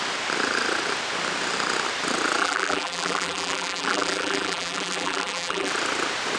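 Domestic tabby cat purring quietly and close up, the purr swelling and easing in a steady rhythm while it is stroked.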